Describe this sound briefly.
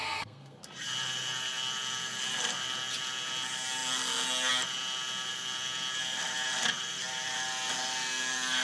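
Electric motor spinning a sanding spindle with a steady high whine.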